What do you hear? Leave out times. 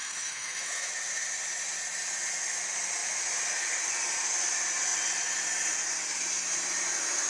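Altai 900 band sawmill running: a steady electric-motor hum under the noise of the band blade sawing lengthwise through a log.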